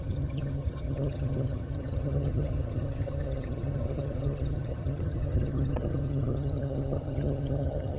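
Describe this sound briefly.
Muffled underwater sound recorded through a phone held beneath the surface: a dense low rumble with a steady hum and a few faint clicks.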